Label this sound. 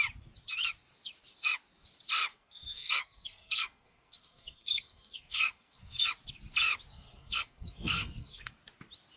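buzzard chick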